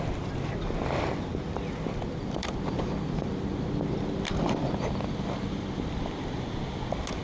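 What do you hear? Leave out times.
Baitcasting reel being cranked while a hooked fish is reeled in: a quiet, steady sound broken by a few sharp clicks.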